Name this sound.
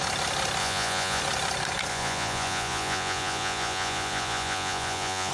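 car engine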